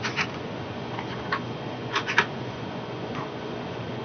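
Small Phillips #0 screwdriver working tiny M2 screws out of a netbook's case, giving a few faint, sharp clicks: a quick cluster at the start, one about one and a half seconds in, and two close together a little after two seconds.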